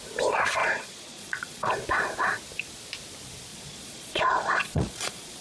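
A person whispering in three short groups of soft phrases, with a brief sharp tap near the end.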